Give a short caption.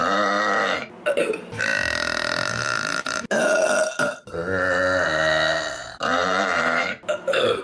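A young woman burping over and over.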